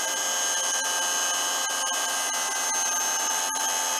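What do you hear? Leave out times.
The electric hydraulic pump motor of a commercial wheelchair lift is running, raising the platform with a steady whine.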